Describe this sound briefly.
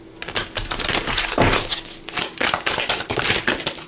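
A deck of tarot cards being shuffled by hand.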